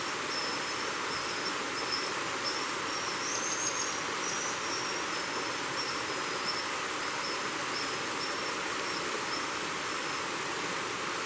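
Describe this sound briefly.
Creek water rushing over rocks as a steady noise.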